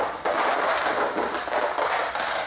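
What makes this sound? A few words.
dog claws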